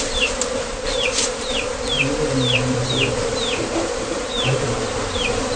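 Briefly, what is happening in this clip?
A honey bee colony buzzing with a steady hum as it is moved from its wild nest into a wooden hive box.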